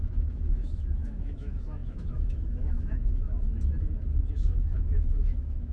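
Tour bus driving along the road, heard from inside the cabin as a steady low rumble of engine and road noise.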